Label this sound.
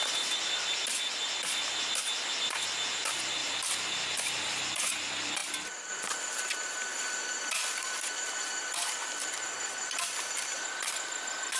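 chopping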